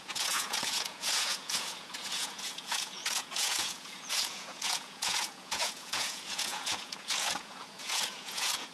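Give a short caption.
Broom on a long pole brushing and scraping across a dry leaf-thatched roof and its bamboo rafters, sweeping down cobwebs: quick, irregular strokes of sharp rustling clicks.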